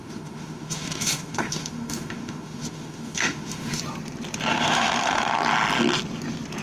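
Packed cornstarch being bitten and crunched: a few small crackles, one sharp snap about three seconds in, then about a second and a half of dense, squeaky crunching.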